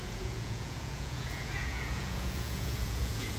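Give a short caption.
Front air suspension of a Scania 113H truck venting air through its valve block when worked by remote.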